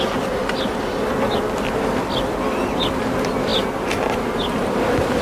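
Honeybees buzzing in a steady drone from an opened hive during a colony inspection. Over it, a short high chirp repeats about every second.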